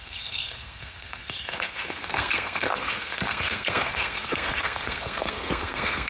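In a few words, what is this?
camp stove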